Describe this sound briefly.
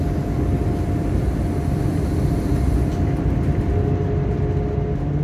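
Class 180 diesel multiple unit on the move, heard from inside the carriage: a steady low rumble of its underfloor Cummins diesel engines and wheels on the rails, with a thin steady whine.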